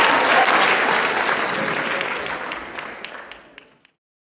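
Audience applauding, fading away steadily over about four seconds until gone.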